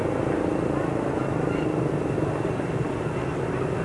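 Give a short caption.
Outdoor ambience: a murmur of indistinct voices over a steady low rumble.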